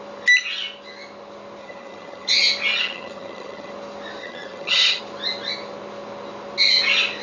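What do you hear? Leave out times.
Jenday conure screaming in answer to a recording of another conure's screams.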